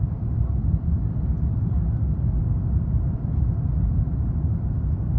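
Cabin noise of an Airbus A350-900 landing with flaps extended: a steady low rumble of airflow and engines, heard from a window seat over the wing.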